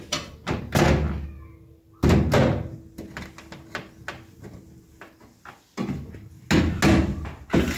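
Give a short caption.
Knocks, thuds and clatter of a refrigerator's plastic door shelves and bins being handled and pulled out.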